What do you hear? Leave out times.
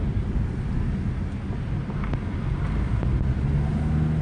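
Steady low rumble of a car's engine and tyres heard from inside the cabin.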